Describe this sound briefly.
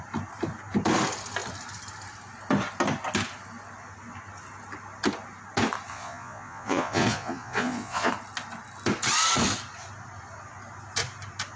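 Plastic clicks, knocks and snaps at irregular intervals as the air cooler's plastic top panel is pried open and its control circuit board is handled.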